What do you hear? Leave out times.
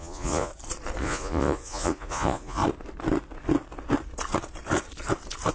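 Hard ice cubes being bitten off and crunched between the teeth, close to a clip-on microphone.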